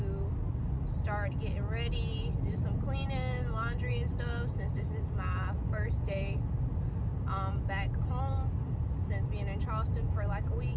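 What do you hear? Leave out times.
A woman talking over the steady low rumble of road and engine noise inside a moving car.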